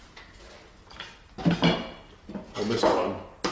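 Cast-iron bench plane parts knocking and clinking as the frog is handled and set into the plane body. Several sharp metallic clinks, some ringing briefly, with a louder cluster near the end.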